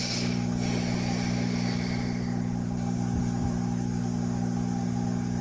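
A steady low hum, made of several even tones, with a brief hiss right at the start.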